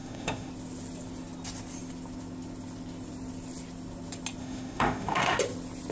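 Dishes, pots and cutlery clinking and knocking during cooking: a few scattered knocks, then a quick run of louder clatter about four and a half seconds in, over a steady low hum.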